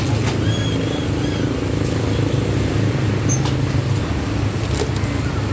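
Steady low hum of an idling vehicle engine and street traffic, with a few light clicks scattered through.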